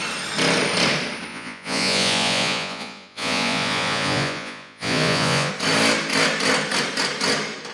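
Cordless drill driving screws up into a steel mounting bracket, in four runs of one to three seconds with short breaks between them, stopping just before the end.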